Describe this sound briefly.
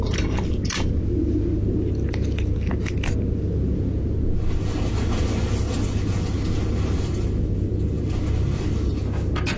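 Hospital-room ambience.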